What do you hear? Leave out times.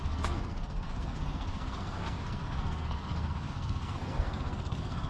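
A motor running with a steady low hum over an even wash of wind and surf noise.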